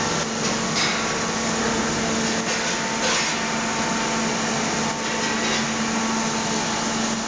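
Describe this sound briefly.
Steady, loud machinery noise of a hydraulic forging press line: a constant hiss with a steady hum running through it, and a few brief clicks and knocks.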